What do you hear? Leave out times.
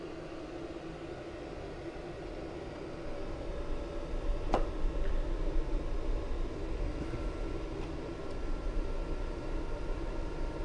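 VEVOR diesel air heater running at power level 6, the highest setting its stock ECU allows.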